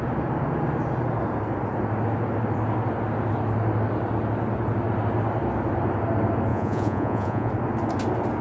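Steady low hum of outdoor background noise, with a few faint ticks near the end.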